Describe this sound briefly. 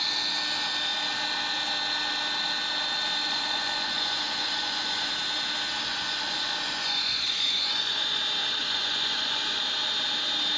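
Battery-powered heat gun running steadily with its fan blowing and a constant high whine, heat-shrinking tubing over crimped wire terminals.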